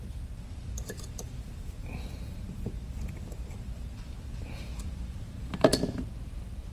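Small clicks and taps from handling a Caddx Vista video transmitter module and a precision screwdriver on a silicone work mat while opening its case. There are a few faint ticks, then a sharper, louder clack about six seconds in and another click near the end.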